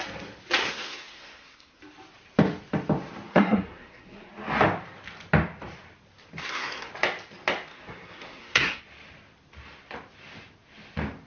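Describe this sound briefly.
A string of household handling sounds: thunks and knocks of objects being moved and set down on hard surfaces.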